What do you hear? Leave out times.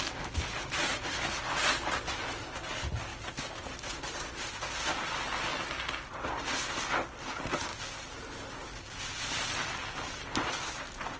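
Long foam sponge full of dish-soap lather squeezed and kneaded by hand in a basin of suds: wet squishing and crackling of the foam, swelling louder with each squeeze.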